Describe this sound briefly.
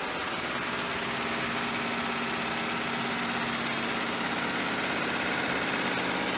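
Workshop machinery running steadily, including a row of multi-head embroidery machines stitching at speed: a continuous mechanical hum and clatter with several steady tones.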